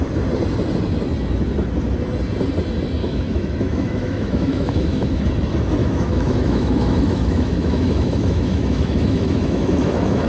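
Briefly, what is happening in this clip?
A CSX freight train's tank cars and covered hoppers rolling past at close range: a steady rumble of steel wheels on rail.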